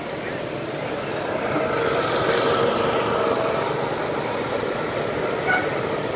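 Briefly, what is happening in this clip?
Go-kart engines running on a track, growing louder and fading several times as karts pass, with the engine pitch rising and falling.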